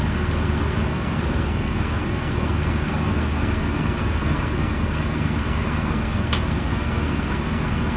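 Steady low mechanical hum with hiss, like a fan or air conditioner running, and a single short click about six and a half seconds in.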